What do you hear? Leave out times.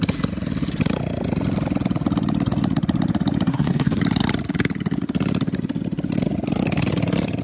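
Small pit bike / mini bike engine running close by, revved up and down.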